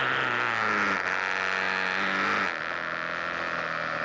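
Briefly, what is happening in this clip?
KTM 450 SMR supermoto's single-cylinder four-stroke engine heard from onboard, its pitch climbing and falling again and again through corners, with abrupt gear changes.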